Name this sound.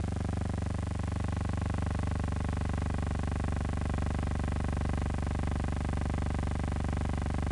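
hum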